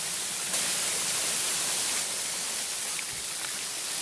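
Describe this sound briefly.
Small waterfall cascading over mossy rock ledges.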